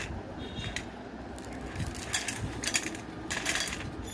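Crisp fried murukulu (rice-flour jantikalu) rattling and clicking against each other and a steel plate as a hand scoops them up and lets them fall. The sound comes as a handful of short dry crackles, the densest about two and a half to four seconds in.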